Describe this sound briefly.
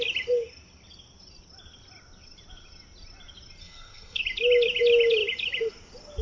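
Birds calling in woodland.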